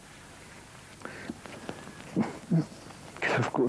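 A man's voice in short, halting fragments: about two seconds of pause, then a few brief sounds and half-words late on, as he hesitates mid-story.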